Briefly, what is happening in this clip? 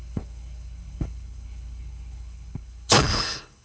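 A low steady hum with sharp clicks at irregular intervals.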